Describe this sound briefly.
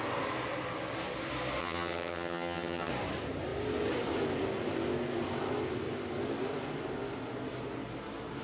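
A low, steady rumble.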